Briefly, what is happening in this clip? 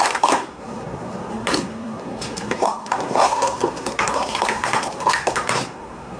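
Plastic sport-stacking cups clattering rapidly against each other and the mat as they are stacked up and brought down, in quick runs of clicks broken by short pauses.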